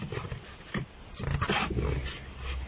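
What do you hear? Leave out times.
Sheets of a patterned craft paper pad being lifted and turned by hand, with faint paper rustling and sliding and a few sharper paper snaps.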